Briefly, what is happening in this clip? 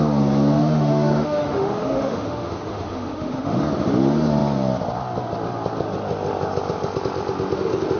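Enduro dirt-bike engines revving in repeated bursts, the pitch swinging up and down as the riders work the throttle climbing a steep forest trail.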